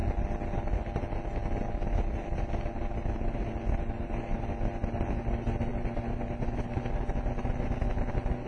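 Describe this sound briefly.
Motor scooter engine running at road speed, heard from on the scooter, with wind and road noise.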